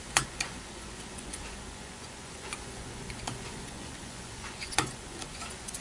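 A few faint, sharp, irregular clicks and taps of a fly-tying whip finisher being picked up and handled at the vise. Two come close together near the start, and the sharpest is about five seconds in.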